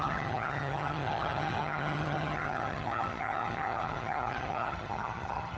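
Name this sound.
dog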